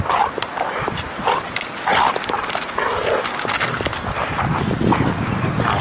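Two dogs play-wrestling in snow: irregular crunching and scuffling of paws through the snow.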